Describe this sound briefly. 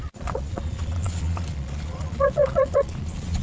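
Hens clucking quietly while foraging.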